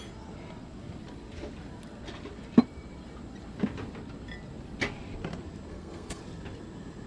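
Several short, sharp knocks and clinks, the loudest a little after two and a half seconds in, from whole fish being handled between a glass bowl and a gas grill's grate, over low steady background noise.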